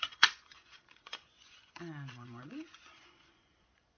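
Craft paper punch clicking sharply as it cuts through cardstock, with paper crinkling, in the first half-second, then a few lighter ticks. About two seconds in comes a brief voiced hum whose pitch dips and rises again.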